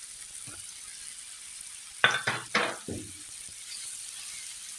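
Chicken breast pieces sizzling in oil in a frying pan as grated carrot is added and stirred in with a silicone spatula. A quick run of three or four knocks comes a little over two seconds in.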